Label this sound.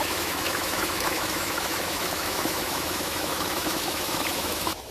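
rushing noise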